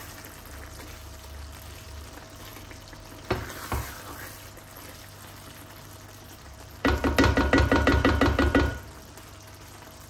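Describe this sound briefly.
Macaroni in tomato sauce simmering with a soft sizzle in an enamelled cast-iron pan while a silicone spatula stirs it. There are a few sharp knocks.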